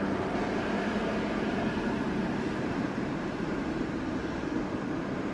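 Steady road noise inside a moving car's cabin: tyre and engine hum while driving at low speed along a city street.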